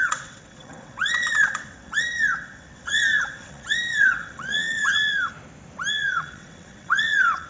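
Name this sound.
kitten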